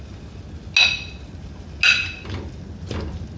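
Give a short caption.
A metal spoon striking the rim of a non-stick frying pan.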